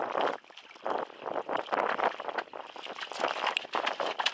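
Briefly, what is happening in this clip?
Water sloshing and slapping against a plastic kayak hull in choppy water, in uneven surges, with wind buffeting the microphone and scattered small splashes.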